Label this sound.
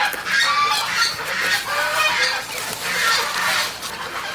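poultry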